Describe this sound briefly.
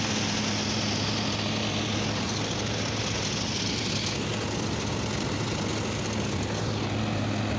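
New Holland 8070 combine harvester running steadily while harvesting sunflower: its engine and threshing machinery make a constant drone with a low hum.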